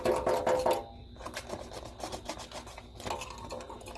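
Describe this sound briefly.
Paper bag crinkling and rustling as a lovebird moves about inside it in a stainless steel sink, with scattered clicks and taps.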